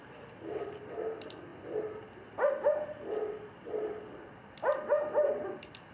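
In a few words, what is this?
clicker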